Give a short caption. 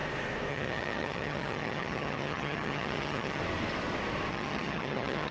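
Steady city traffic noise from a busy street, loud and continuous.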